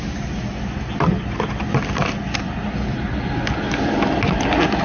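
A few light clicks and taps with faint rustling: hands searching through a diecast model airliner's box and packaging for its missing nose gear. The sharpest clicks come about a second and two seconds in.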